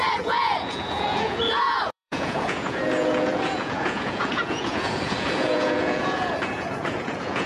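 Football crowd yelling and cheering, with a referee's whistle blown about half a second in. After a short cut in the sound, a horn sounds twice briefly over the crowd noise.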